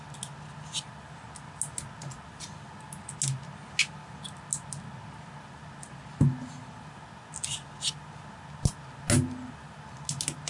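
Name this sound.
plastic bricks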